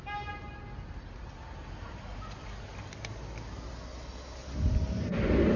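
Steady street-traffic rumble with a short car-horn toot near the start and a louder passing vehicle near the end. Faint clicks of a cat crunching dry kibble.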